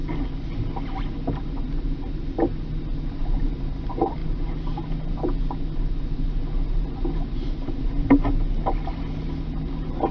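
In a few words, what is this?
boat hull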